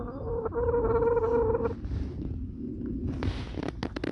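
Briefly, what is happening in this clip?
A chicken giving two long, even calls.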